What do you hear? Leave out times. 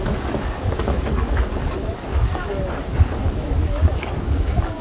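Background chatter of many visitors walking about, with footsteps and a steady low rumble on the microphone.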